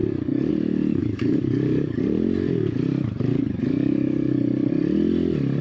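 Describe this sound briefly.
Apollo RFZ pit bike's swapped-in 150cc four-stroke single-cylinder engine being ridden along a rough trail, the revs rising and falling continually with the throttle.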